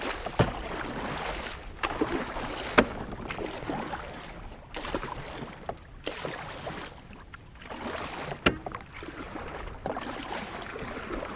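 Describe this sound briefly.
Water lapping against the hull of an Old Town Sportsman Autopilot 120 fishing kayak, with wind on the microphone and a few sharp knocks.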